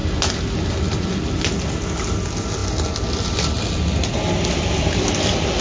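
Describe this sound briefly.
Homemade RC lawn mower running through grass: a salvaged 775 drill motor spins 3D-printed blades on a trailer pushed by an RC crawler, giving a crackly hiss over a low rumble.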